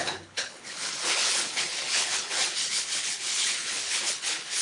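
Paper towel rubbing briskly over linseed-oiled wooden spoons to wipe off the excess oil: a continuous dry rustling scrub of quick strokes, starting about half a second in.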